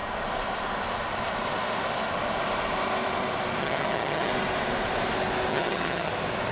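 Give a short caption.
John Deere 7R.330 tractor's six-cylinder diesel working under load, with a Krone HDP II big square baler running behind it as it picks up and bales straw: a continuous mechanical drone.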